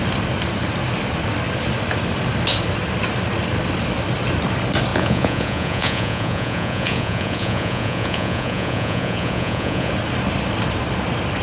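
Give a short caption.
Samosas deep-frying in a pot of hot oil: a steady sizzle.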